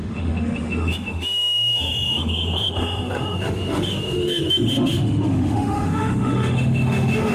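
Parade motorcycles' engines rumbling as they ride past, with a vehicle horn honking in steady tones from about one and a half seconds in until about three and a half seconds in.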